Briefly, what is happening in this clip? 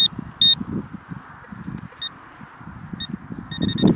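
Metal-detecting pinpointer giving short high beeps at irregular intervals as it is probed in a dug hole, signalling a metal target in the soil.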